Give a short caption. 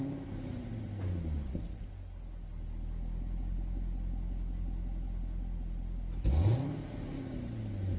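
Chevrolet Corvette C6 V8 heard at its quad exhaust tips, idling steadily with the car standing still.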